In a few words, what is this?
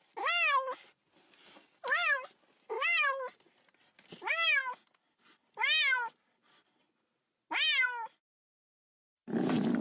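cat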